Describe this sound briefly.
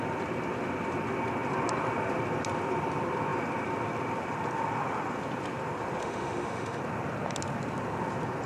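Four-engined Boeing 707-based E-3 AWACS jet on approach, its TF33 turbofans giving a steady rumble with a faint whine, slowly fading as the aircraft flies away.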